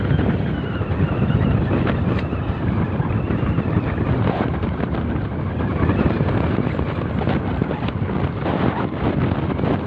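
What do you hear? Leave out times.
Wind buffeting the microphone of a camera held above the roof of a moving car, over the car's engine and tyre noise at road speed.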